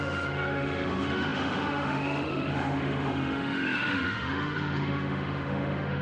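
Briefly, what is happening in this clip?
Car engine held at high revs while its tyres spin and skid on the pavement in a drift or burnout.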